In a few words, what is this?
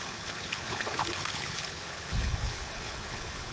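water splash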